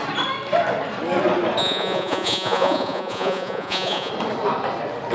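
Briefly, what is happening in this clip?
A table tennis rally: the ball clicking off the paddles and bouncing on the table in a quick run of sharp ticks, repeated through several points. Voices talk in the background.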